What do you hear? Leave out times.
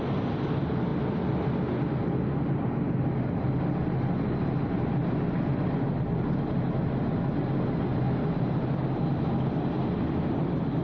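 Steady machinery noise from a running cereal flakes processing line: a loud, constant hum and rumble of motors and conveyors.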